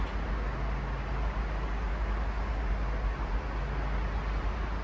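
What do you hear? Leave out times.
Steady road traffic on a busy multi-lane road: a continuous rumble of passing cars.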